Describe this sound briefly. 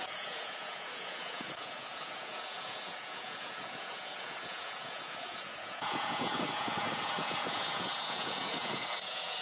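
Band saw cutting a softwood board along a curve: the motor and blade running steadily with the hiss of the blade through the wood.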